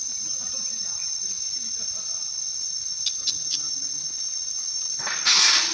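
Insects drone steadily in the forest, a high, even buzz. A few faint ticks come a little past halfway. Near the end a loud person's voice breaks in briefly.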